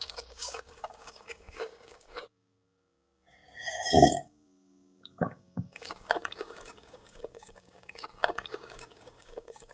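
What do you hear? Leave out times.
Close-up chewing of French fries, moist and crunchy, in three stretches broken by short silent pauses.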